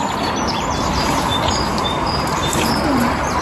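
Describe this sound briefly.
Outdoor ambience.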